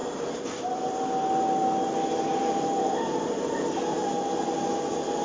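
A machine running steadily: a constant hiss with a thin high whine that comes in about a second in and steps up slightly in pitch about three seconds in.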